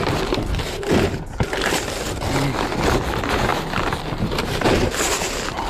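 Plastic shrink-wrap on a case of bottled water crinkling and crackling as it is carried, with footsteps on wooden deck boards and a couple of louder thuds.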